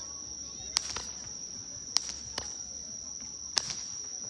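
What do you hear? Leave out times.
Small toy fireworks going off with about six sharp pops at irregular intervals as sparking shots climb into the sky. Insects chirr steadily in a high tone throughout.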